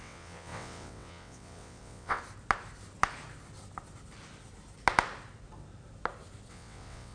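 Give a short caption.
Chalk tapping and scratching on a blackboard as someone writes and draws, in irregular clusters of sharp taps with short pauses between.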